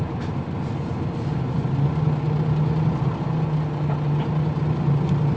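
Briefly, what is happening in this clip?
Nissan Diesel KL-UA452MAN city bus's diesel engine running with a steady hum.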